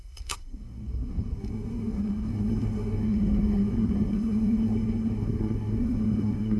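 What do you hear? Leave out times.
Two sharp clicks.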